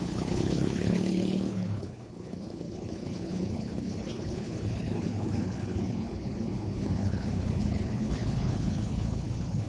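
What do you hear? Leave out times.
Motorcycle engines running as traffic crosses over the level crossing.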